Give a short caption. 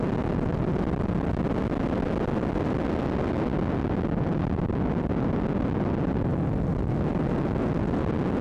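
Steady rush of airflow over the onboard microphone of an Easystar RC plane in flight.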